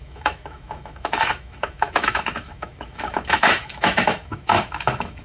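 Irregular clicks and plastic taps of a blade fuse block with #8 bolts fitted through it being turned over and set onto a clear plastic mounting plate, the loudest clacks in the second half.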